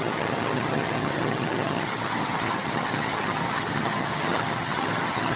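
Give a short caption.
Small bubbler fountains splashing into a shallow ornamental pond: a steady rush of falling water.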